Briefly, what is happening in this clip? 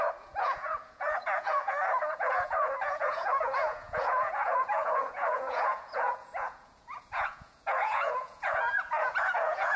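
A pack of gundogs barking and yelping out of sight, many voices overlapping in a continuous chorus.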